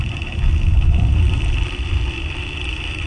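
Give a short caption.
Small DC motor turning a balloon payload's camera to cancel the package's spin, heard from inside the payload.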